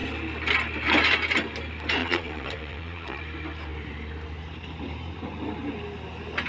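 Komatsu PC200 hydraulic excavator's diesel engine running steadily under load as it digs, with a few short bursts of scraping and clanking from the bucket and boom between about a half and two and a half seconds in.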